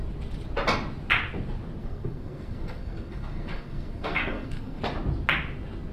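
Three-cushion carom billiards shot: a cue tip strikes the cue ball about half a second in, followed at once by a sharp click of ball on ball, then more hard clicks of the balls over the next few seconds, three of them close together near the end.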